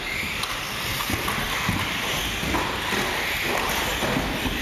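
Electric 1/12th-scale radio-controlled stock cars racing on an indoor track: a steady noisy din with many small knocks and clatters from the cars.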